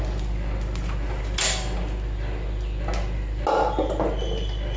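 Aluminium pressure pan lid lifted off and set down: two metal clanks, about one and a half seconds in and about three and a half seconds in, the second louder and ringing on briefly.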